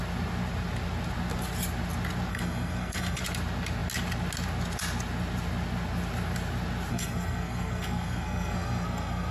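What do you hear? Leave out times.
Light, sharp plastic clicks and taps from handling a small Logitech wireless mouse, a handful of them spread out.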